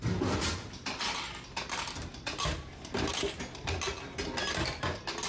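Canned-drink vending machine dispensing a can of beer after the button press: a run of irregular metallic clunks and clatters as the can drops through the machine and lands in the dispensing tray.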